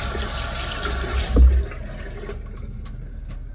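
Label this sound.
water tap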